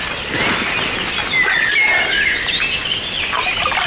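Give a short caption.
Small birds chirping and twittering in a steady chorus, with a few scattered clicks and rustles.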